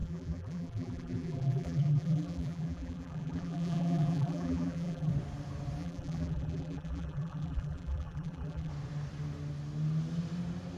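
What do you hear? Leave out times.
An engine running throughout.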